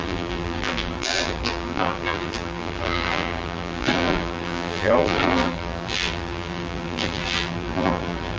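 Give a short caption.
Plastic headlight assembly being worked loose by hand and pulled from its opening in the front of the vehicle: a run of irregular plastic clicks and knocks.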